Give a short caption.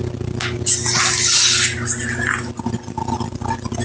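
Handling noise from a phone held up close.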